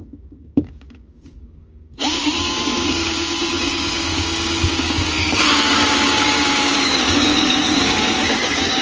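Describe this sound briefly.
Cordless drill turning a hole saw into the pantry floor. A few knocks.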